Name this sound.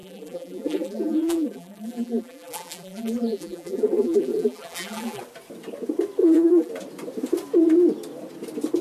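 pigeon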